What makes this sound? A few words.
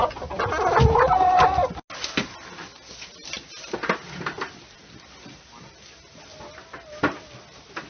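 chicken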